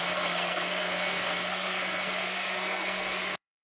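Oster countertop blender motor running steadily, whirring as it purees dried chiles (ancho, guajillo), tomato and spices in chile soaking water into a sauce. It drops out briefly near the end and comes back at a slightly higher pitch.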